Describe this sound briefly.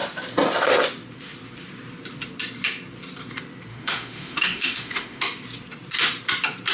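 A wrench and metal parts clinking and clicking at irregular intervals as the drain bolt, fitted with a new crush washer, is reinstalled in a dirt bike's engine.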